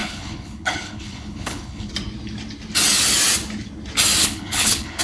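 Aerosol can of wax and grease remover spraying onto a sanded, primed metal strut brace to degrease it before base coat. There are a few soft rubbing sounds first, then one long hiss and three shorter spurts.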